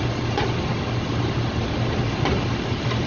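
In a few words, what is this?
frying pan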